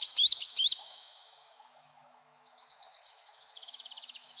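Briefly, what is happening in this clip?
Male common redstart singing two songs.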